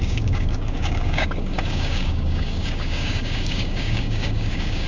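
Steady low hum of a parked car running, heard inside its cabin, with a few small clicks of someone eating.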